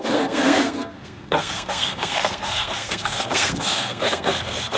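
Stiff-bristled scrub brush on a long handle scrubbing wet metal plates in quick back-and-forth strokes, with a brief pause about a second in.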